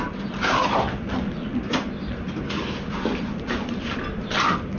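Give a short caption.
Hand-tool work on cement and masonry.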